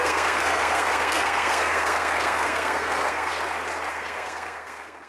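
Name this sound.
audience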